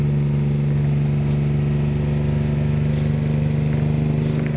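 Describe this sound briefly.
New Flyer D40HF city bus's diesel engine heard from on board: it idles steadily.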